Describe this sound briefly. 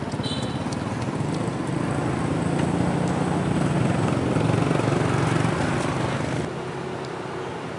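Outdoor traffic noise.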